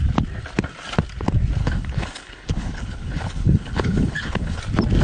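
Giraffe unicycle rolling down a dirt trail: sharp clicks about twice a second, easing off in the middle and coming back near the end, over a steady low rumble.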